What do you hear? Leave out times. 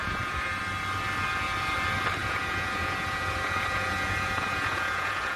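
York screw chiller with variable-speed drive running: a steady mechanical hum with several high, steady tones over it.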